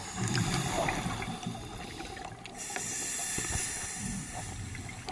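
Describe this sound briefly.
Scuba diver breathing through a regulator underwater.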